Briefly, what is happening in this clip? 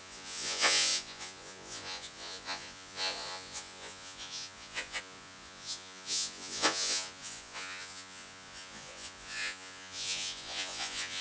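Paper being folded, creased and rubbed flat by hand on a cutting mat.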